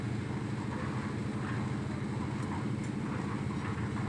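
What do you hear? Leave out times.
Engine of a concrete mixer with a lift hopper running steadily at a constant pace and level.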